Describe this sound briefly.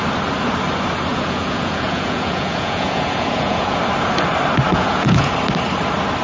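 A road vehicle passing.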